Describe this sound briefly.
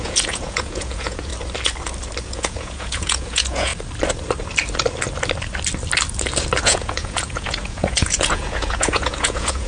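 Close-miked chewing and biting of soft Indian sweets such as rasgulla and gulab jamun, with irregular mouth clicks and smacks throughout.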